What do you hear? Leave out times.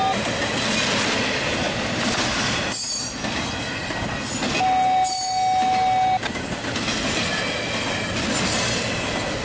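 Norfolk Southern double-stack intermodal freight train rolling past at close range: a steady rumble and clatter of wheels over the rail.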